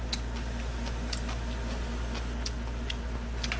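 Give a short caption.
Eating at a table: scattered short clicks of a fork against a plate and mouth sounds, irregularly spaced, over a steady low hum.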